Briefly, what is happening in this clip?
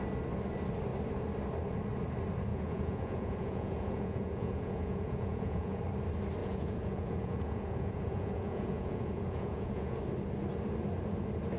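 A train running at speed heard from its front cab.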